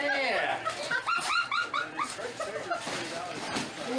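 A woman's high-pitched laughter: a long squeal that rises and falls, then quick rhythmic bursts of laughing that die away.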